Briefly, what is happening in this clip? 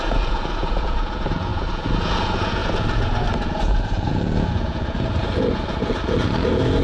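Enduro motorcycle engine revving, its pitch rising and falling as it is ridden over rocks.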